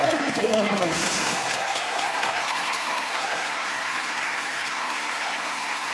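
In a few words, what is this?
applause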